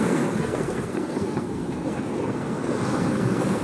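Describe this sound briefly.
Surf.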